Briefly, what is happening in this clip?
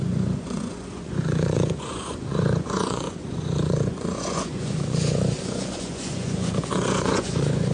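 Domestic cat purring close up while being stroked, the low purr swelling and fading with each breath.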